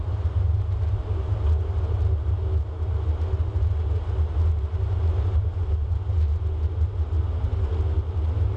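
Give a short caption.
Bombardier Dash 8 Q400's Pratt & Whitney PW150A turboprop engine and six-bladed propeller running at low power while taxiing, heard inside the cabin: a loud, steady low rumble with a steady hum above it.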